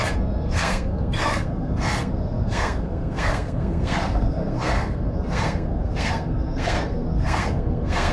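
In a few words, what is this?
pet brush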